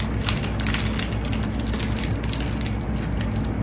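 Food packaging crinkling and crackling as it is handled, with sharp crackles clustered in the first second and a half and sparser after, over a low steady hum.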